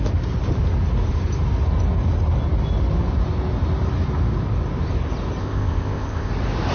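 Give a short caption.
Road noise inside a moving car: a steady low rumble from engine and tyres.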